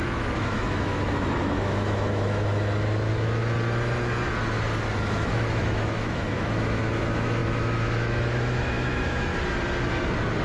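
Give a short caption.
Porsche 944's inline-four engine working hard through a rallycross run on loose dirt, revs rising and falling again and again with shifts and corners, over the noise of tyres on dirt. The owner feels the engine is still not running correctly under this kind of hard use.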